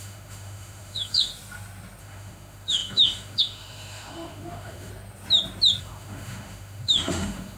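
Grey junglefowl chicks peeping: about eight short, high, falling peeps, mostly in twos and threes, over a faint steady low hum. A brief burst of noise comes about seven seconds in.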